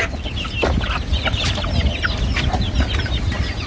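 A flock of chickens with young chicks clucking and peeping: many short, high calls scattered close together, with a few soft clicks.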